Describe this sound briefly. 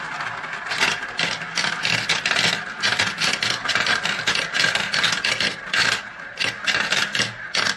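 Marbles rolling and clacking through a clear plastic marble run: a steady rolling hiss from the funnels with a rapid, uneven patter of sharp clicks as marbles drop through tubes and hit the ramps.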